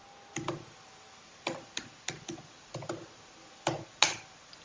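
Computer keyboard being typed on: about nine separate key clicks, unevenly spaced, with short gaps between them.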